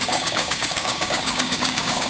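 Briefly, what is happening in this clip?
Cotswold Heritage Perseus model steam engine, a small single-cylinder horizontal engine, running fast on steam: a rapid, even patter of exhaust beats over a steady hiss.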